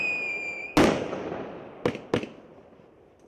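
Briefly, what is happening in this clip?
A 99-shot, 1-inch fireworks cake firing. It opens with a few shots trailing falling whistles.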